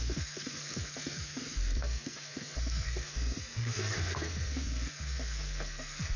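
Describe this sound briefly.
Minced meat, bacon and onions sizzling steadily in a frying pan as the meat browns for chili, with scattered clicks of a utensil stirring the pan.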